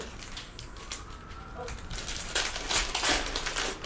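Trading-card pack wrapper crinkling as it is handled and opened. There is light rustling at first, then three sharp crinkles a little past the middle.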